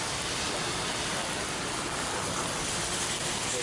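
Steady rain falling on umbrellas and wet pavement, an even hiss.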